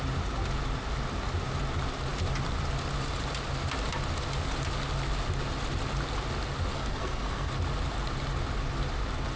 from/behind window, Mladinska, Maribor, Slovenia - rain in march, few ice crystals
15 March 2015